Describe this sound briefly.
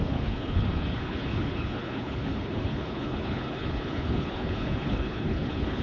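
Boeing 777-300ER's GE90 turbofan engines at taxi power: a steady jet hum with a faint high whine. Heavy, uneven low rumble of wind on the microphone runs over it.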